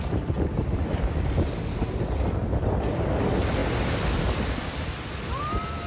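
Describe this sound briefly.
Jeep driving through deep muddy puddles, its front tyre splashing and spraying water, over the steady rumble of the engine and tyres, with wind on the microphone.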